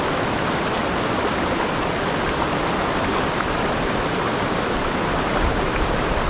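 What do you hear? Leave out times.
Rushing river water over rapids, a steady wash of noise.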